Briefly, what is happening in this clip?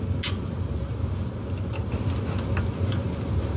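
The squirrel-cage blower fan of a Great World GW-2068 electric fireplace heater runs with a steady hum on its cool-down cycle after being switched off; its motor ends are freshly greased. Occasional sharp clicks and taps come as the metal case is screwed together and handled.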